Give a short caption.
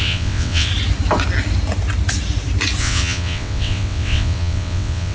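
A glossy page of a large hardcover photo book turned by hand: faint paper rustling and soft clicks.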